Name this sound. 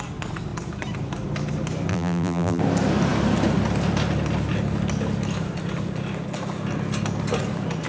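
horse hooves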